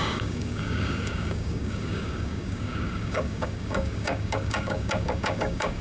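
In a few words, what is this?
clicks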